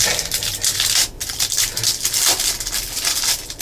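Plastic wrapper of a trading card pack crinkling and tearing as it is pulled open by hand, with sharper crackles about a second in and again about two and a half seconds in.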